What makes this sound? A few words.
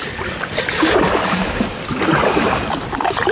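kayak paddle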